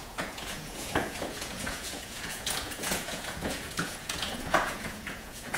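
Newborn puppies nursing on their mother, heard faintly as irregular soft suckling clicks and smacks with a few small squeaks.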